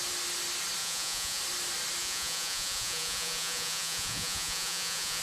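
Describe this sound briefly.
Angle grinder with a fine 400 polishing wheel running against the steel head of an Estwing hatchet.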